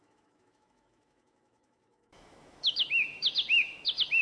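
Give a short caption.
A songbird singing.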